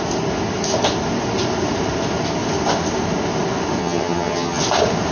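A cat's paws landing and scrabbling on a laminate floor as it pounces and spins: a few short taps, the loudest about five seconds in, over steady room hum.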